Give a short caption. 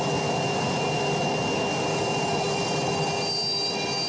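4-axis CNC router with its electric spindles running at speed, a steady high whine over a loud machine noise, as the horizontal spindle drills holes into the edge of a wood panel.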